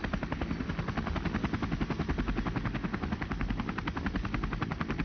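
Helicopter main rotor running, a steady rapid chop of blade slaps many times a second.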